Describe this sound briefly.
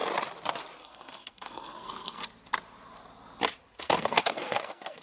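Skateboard wheels rolling on concrete, broken by sharp clacks of the board.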